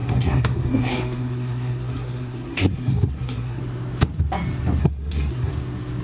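Steady low drone of machinery running, with a few sharp knocks about two and a half, four and four and a half seconds in.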